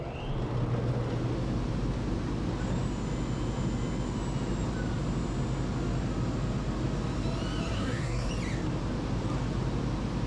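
Wood-Mizer LT35 band sawmill running at full speed, its engine and band blade sawing a log as the head travels along the bed: a test cut after the blade height was reset to the bed rails. A few brief rising chirps sound about seven and a half seconds in.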